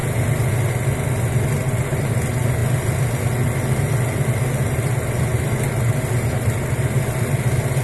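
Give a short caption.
16mm film projector running with a steady mechanical hum.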